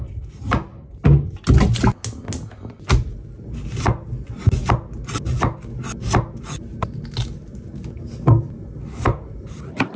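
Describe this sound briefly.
Knife chopping vegetables on a cutting board in irregular strokes.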